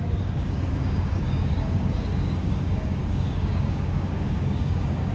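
Steady low rumble of railway station and city background, with a few faint, short bird chirps.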